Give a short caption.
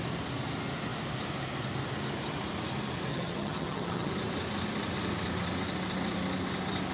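Diesel engine of a Volvo A30D articulated dump truck running steadily as it drives across the site.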